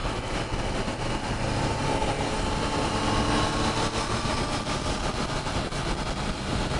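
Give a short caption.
Triumph Trident 660 three-cylinder engine running on the move, heard from the rider's seat with wind noise.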